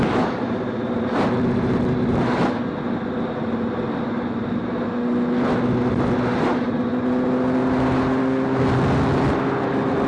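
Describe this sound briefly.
Motorcycle engine heard from the bike itself while riding.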